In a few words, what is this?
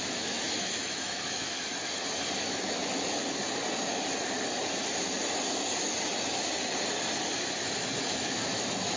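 freight train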